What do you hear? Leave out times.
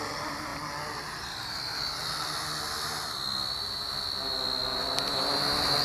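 JJRC H12C toy quadcopter's motors and propellers buzzing with a high whine as it hovers and manoeuvres, the pitch wavering and the loudness swelling and ebbing as it moves nearer and farther.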